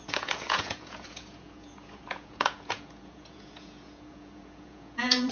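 Plastic food pouch rustling as it is handled and opened, followed by three light clicks of a metal spoon scooping from it onto a bowl.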